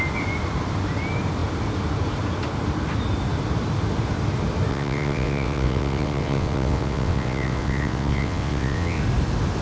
Rue de lEtoile, Uccle, Belgique - cars are back 2
cars are back and corona is not finished